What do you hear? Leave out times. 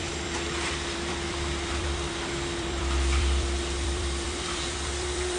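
A steady machine hum with one constant mid-pitched tone, like a motor running, over a low rumble that swells and eases, typical of wind on the microphone.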